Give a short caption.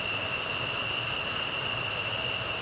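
F-16 jet engines running steadily: a high, even whine over a broad rush of engine noise, with no change in pitch or loudness.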